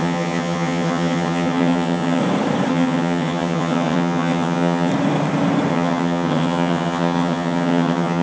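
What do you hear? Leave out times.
Steady drone of heavy machinery: a Krone BiG X 1100 self-propelled forage harvester chopping silage alongside a truck, heard from inside the truck's cab together with the truck's own engine. A constant low hum runs under a steady rushing noise, with no breaks.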